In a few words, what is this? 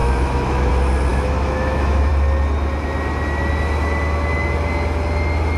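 diesel locomotive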